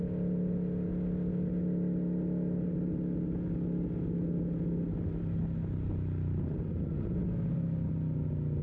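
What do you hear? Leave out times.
Onboard recording of a race motorcycle's four-cylinder engine held at steady revs for a long stretch.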